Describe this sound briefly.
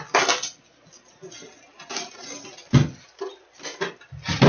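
Metal hockey-card tin being handled and opened: scattered clicks, clinks and scrapes of the tin and its lid on a glass counter.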